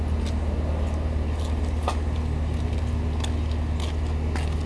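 A steady low mechanical hum, even in pitch, with a few light sharp clicks scattered through it.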